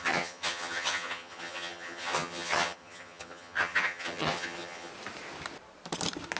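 A kitten scampering and playing on a wooden parquet floor: quick, irregular taps and knocks that stop about six seconds in.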